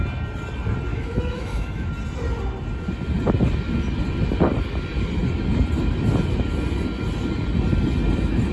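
Empty coal gondolas of a freight train rolling past, a steady rumble of wheels on rail with a couple of sharp clanks near the middle.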